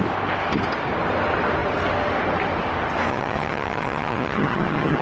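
Steady wind noise on the microphone over a constant rumble of city traffic.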